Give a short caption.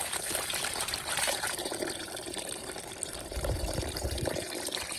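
Water trickling from a clay jug into a metal pot and splashing as hands wash wild mushrooms in it. It comes in stretches.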